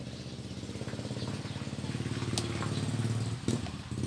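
An engine running steadily with a fast pulsing hum, growing louder to about three seconds in and then easing a little. A few light clicks sound over it near the end.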